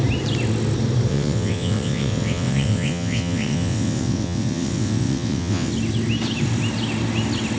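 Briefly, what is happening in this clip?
A vehicle engine idling steadily with a low, even hum. Birds call over it.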